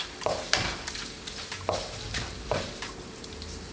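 Food sizzling as it is stir-fried in a non-stick wok, with a spatula scraping and knocking against the pan about four times.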